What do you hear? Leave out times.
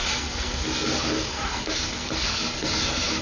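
A stylus writing on an interactive whiteboard: short scratching strokes.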